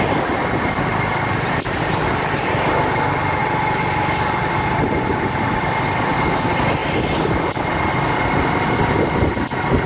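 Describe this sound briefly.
Road traffic: a steady mix of vehicle engines and tyre noise.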